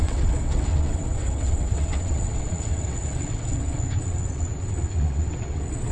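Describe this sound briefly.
Bus cabin noise while driving: steady engine and road rumble.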